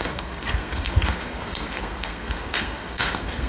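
Paper wrapping on a roll of thermal label stickers being torn open by its pull tab and handled. Scattered crisp paper crackles and clicks, the sharpest about three seconds in, with a few soft low bumps.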